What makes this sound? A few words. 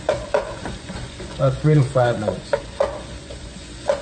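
stirring spoon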